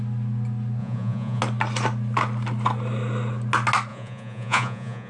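Small hard clicks and taps of makeup cases and tools being picked up and handled, about eight in a few seconds, the loudest pair a little before the middle, over a steady low hum.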